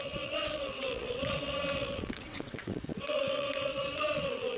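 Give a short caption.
A group of football supporters chanting in unison.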